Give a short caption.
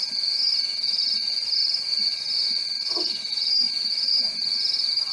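Steady chorus of night insects, a high pulsing trill over a fainter lower steady tone.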